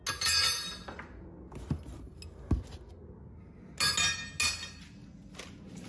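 Steel brackets and hardware of an air-spring kit clinking and clanking as they are taken out of a cardboard box and set down on a wooden workbench. The clinking comes in two bursts, about half a second in and again about four seconds in, with a dull thump in between.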